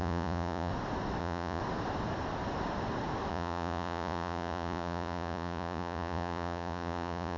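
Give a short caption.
Ocean surf breaking against coastal rocks and rushing through a narrow rock gully, a steady roar of churning water.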